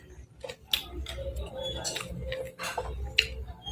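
Close-up chewing and mouth sounds while eating roasted pork: scattered wet clicks and lip smacks.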